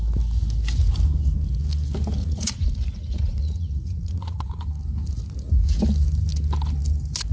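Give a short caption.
Dry straw and grass crunching and crackling as it is handled and set burning in a small earth pit, with a few sharp snaps, over a low steady rumble.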